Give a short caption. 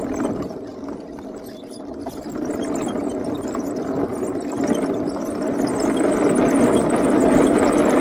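Homebuilt wooden tank driving, its twin NPC Black Max electric drive motors and wooden-slat tracks running.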